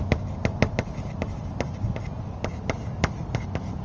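Chalk writing on a blackboard: an irregular run of sharp taps and scratches as each letter is stroked out.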